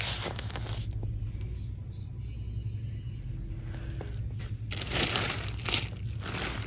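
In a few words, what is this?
plastic packaging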